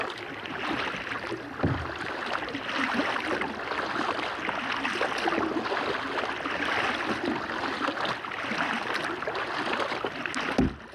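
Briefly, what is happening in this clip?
Kayak paddling on flat water: the paddle blades dip and splash steadily with dripping water, with three sharp thumps along the way.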